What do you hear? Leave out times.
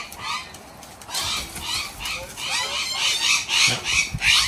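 A flock of wild cockatoos calling.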